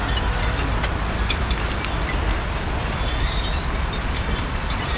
marina, Berlin Wannsee - ringing rig, marina ambience
marina, Wannsee, Berlin. sailboat's rig is ringing, people try to lift boat into the water by a small crane
(SD702, BP4025)
Berlin, Germany